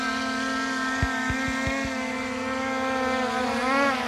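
Quadcopter drone's propellers whining steadily in strong wind, the pitch wavering up and down near the end as the motors work against the gusts. A few low thumps of wind buffeting the microphone come about a second in.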